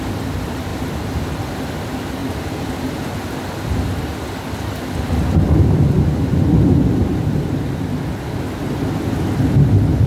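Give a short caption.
Steady pouring rain with thunder rolling in repeatedly.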